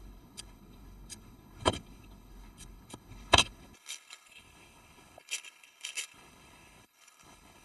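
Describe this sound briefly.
Workbench handling of a steel cleaver blade: scattered sharp clicks and clinks over a low hum.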